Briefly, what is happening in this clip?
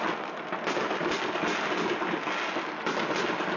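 Aerial fireworks bursting in a dense, unbroken barrage: many sharp bangs following one another closely.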